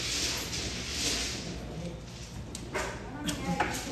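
Mahjong tiles clacking against each other and the table as players draw them from the wall, a few sharp clicks in the last second or so.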